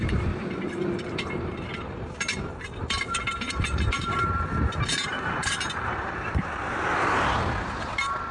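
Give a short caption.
A steel tire iron clinks and scrapes against a steel truck wheel rim in short clusters as the tire bead is levered. Vehicles pass on the road in about three swells that rise and fade.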